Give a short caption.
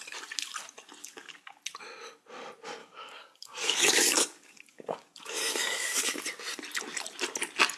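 Close-up eating sounds: chewing and slurping of spicy jjamppong noodle soup and broth-soaked rice, with crunching of kimchi. A handful of louder, longer slurps stand out among the steady chewing.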